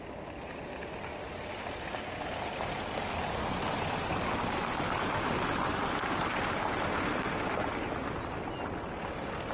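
Boeing 777F airliner on final approach, the jet noise of its twin GE90 turbofans swelling as it nears and loudest a few seconds in, with scattered short clicks over it.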